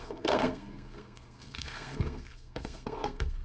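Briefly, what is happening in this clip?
Rotary cutter slicing through fabric with foundation paper attached along an acrylic ruler, making several short rasping cuts. The ruler slides and knocks on the cutting mat between them.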